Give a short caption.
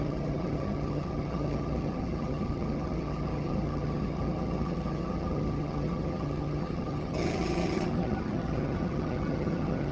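Metal lathe running steadily with a constant machine hum, turning a tractor final drive part while a small step is machined into it to push the bearing in for preload.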